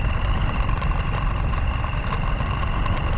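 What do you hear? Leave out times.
Motorcycle engine running steadily while riding over a rough dirt road, with a heavy low rumble and a steady whine, and a few short knocks and rattles from bumps.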